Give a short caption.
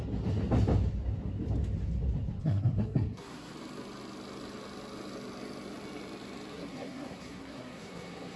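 Moving train heard from inside the carriage: a loud, steady low rumble of wheels on the rails that swells and eases.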